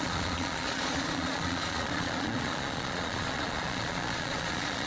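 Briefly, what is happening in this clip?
Large Hitachi hydraulic excavator's diesel engine running steadily as it digs.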